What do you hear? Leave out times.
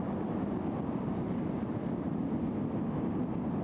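J-2X liquid-hydrogen/liquid-oxygen rocket engine firing steadily on a test stand: a continuous rushing noise that holds the same level throughout.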